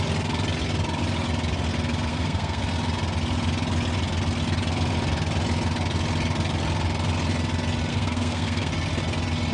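Outrigger boat (bangka) engine running steadily while underway: a loud, even low drone with a fast pulse, with rushing wind and water noise over it.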